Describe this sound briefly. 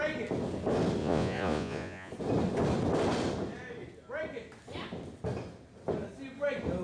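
Wrestlers landing on a wrestling ring's mat with several heavy slams and thuds, among shouting voices.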